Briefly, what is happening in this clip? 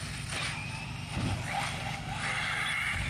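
Radio-controlled off-road buggies racing on a dirt track, their motors running at speed. Several sharp knocks come through it.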